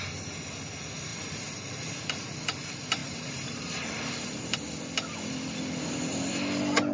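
Oxy-fuel cutting torch hissing steadily as it cuts into the grader's steel center pin, with sharp pops from the molten metal and sparks. The hiss stops suddenly near the end.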